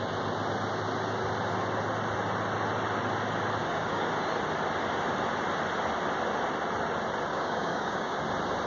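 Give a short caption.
Swollen river in flood rushing past: a steady, even rush of fast, muddy floodwater.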